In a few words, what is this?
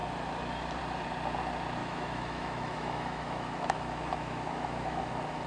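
motor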